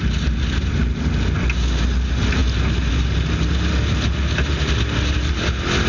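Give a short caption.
Race truck engine at racing speed, heard onboard, its revs rising and falling several times as it laps, with wind noise on the microphone.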